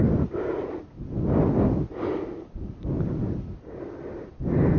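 A person breathing hard close to the microphone, a loud breath in or out about every second.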